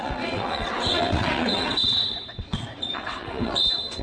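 Basketball dribbled on a concrete court floor, a series of bounces under spectator chatter, with a couple of brief high squeaks.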